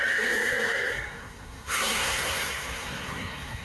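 A man's two long, noisy breaths, the first about a second and a half long and the second about two seconds.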